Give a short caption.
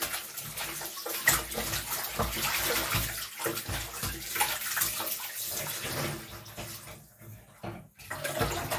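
Running kitchen tap and splashing water as raw chicken pieces are rubbed and rinsed by hand in a stainless steel bowl in the sink.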